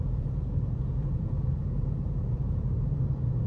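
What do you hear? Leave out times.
A car running, heard from inside the cabin: a steady low rumble with an engine hum.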